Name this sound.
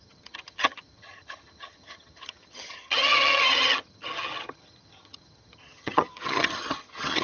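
cordless drill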